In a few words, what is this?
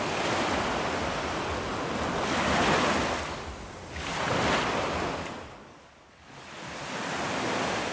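ocean waves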